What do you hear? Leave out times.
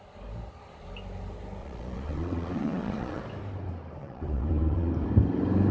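2016 Ford Focus RS's 2.3-litre turbocharged four-cylinder engine pulling away from a standstill, heard from inside the cabin.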